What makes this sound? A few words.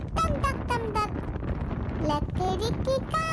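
horse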